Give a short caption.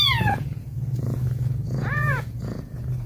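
Steady low purring, with frequent short, high-pitched squeaks from newborn kittens jostling one another for a teat while nursing.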